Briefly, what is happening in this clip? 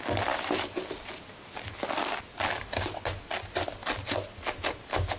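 Fluffy slime made from glue and shaving foam being kneaded and stretched by hand: faint, irregular sticky crackling and squishing.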